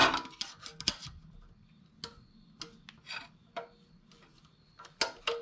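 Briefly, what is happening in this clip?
Flathead screwdriver clicking and scraping against a snowblower engine's exhaust valve spring and spring cap, prying the cap up to unlock the valve.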